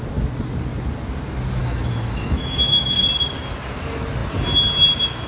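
Steady low rumble of street traffic and road noise, with two brief high squeals about three and five seconds in. It cuts off suddenly just before the end.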